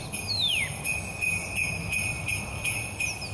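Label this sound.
sleigh bells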